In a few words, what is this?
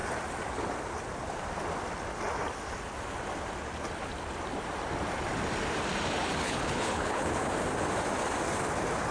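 ocean waves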